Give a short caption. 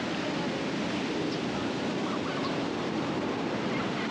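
Sea surf breaking and washing up a beach.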